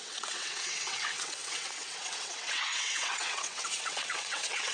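Scuffling and rustling with a few faint, brief squeaks from a baby monkey, and a louder rustle about three seconds in.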